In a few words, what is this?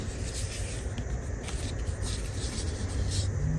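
handling noise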